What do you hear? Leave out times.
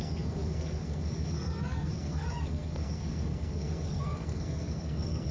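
A few short, high-pitched animal calls.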